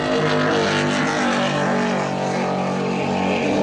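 Super Cat offshore racing catamaran's engines running at speed on a pass, a loud, steady drone.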